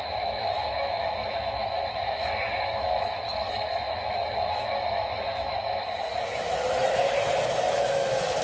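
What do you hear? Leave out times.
Model train under power: the MTH O-gauge Milwaukee Road Hudson locomotive's Proto-Sound 3.0 steam sound system, with the running noise of the model on the track.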